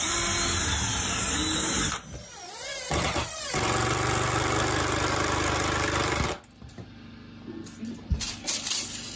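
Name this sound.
cordless drill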